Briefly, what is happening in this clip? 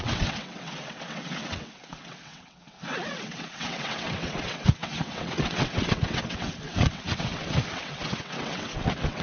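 Nylon shell of a Western Mountaineering Bison down sleeping bag rustling and crinkling as it is handled and spread out, a dense stream of crinkles broken by two short pauses.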